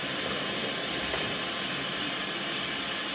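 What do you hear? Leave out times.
Canister vacuum cleaner running steadily while its nozzle is worked over a foam mattress and the tiled floor, with a few brief knocks.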